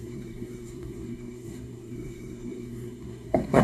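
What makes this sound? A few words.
rustling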